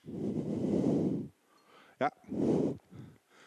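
A man's breath blowing onto a close microphone: one long exhale lasting about a second, then a second shorter one just after a brief spoken 'yeah'.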